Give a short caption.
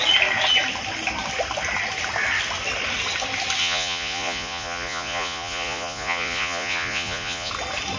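Water trickling steadily from a pipe into a pond.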